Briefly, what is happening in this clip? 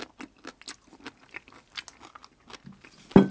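Close-miked chewing and crunching of mouthfuls of jjajang rice and Korean side dishes.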